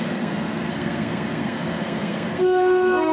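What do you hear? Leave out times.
A train running through the station with steady mechanical noise.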